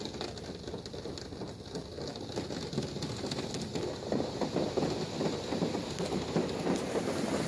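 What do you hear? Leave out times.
Touch-free car wash water jets spraying onto the car's body and glass, heard from inside the cabin as a dense patter like heavy rain.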